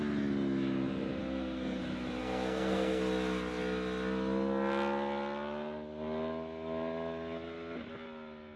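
Sports naked motorcycle engine pulling hard through a bend at high revs, its pitch climbing and easing off, fading out near the end.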